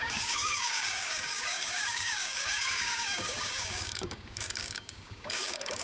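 Spinning reel whirring and clicking as it is cranked against a hooked king salmon, its pitch rising and falling in arcs about once a second.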